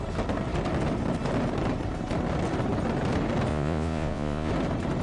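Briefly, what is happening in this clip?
Loud, continuous rumble of a dense fireworks barrage, with many small crackles and bangs running together.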